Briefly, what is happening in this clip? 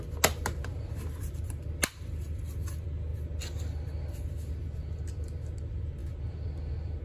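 Sharp plastic clicks and snaps as AA batteries are fitted into a small plastic toy RC car remote and its battery compartment is handled, over a steady low hum.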